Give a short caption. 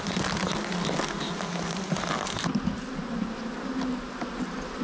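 Swarm of honeybees buzzing over an open wooden hive, with scattered clicks and scrapes from a hive tool prying at the frames.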